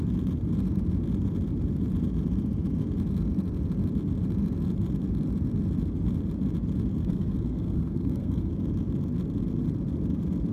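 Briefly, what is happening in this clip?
Cabin noise of a Boeing 737-800 moving along the ground: a steady low rumble of its CFM56 turbofan engines and rolling gear, with a faint steady whine above it.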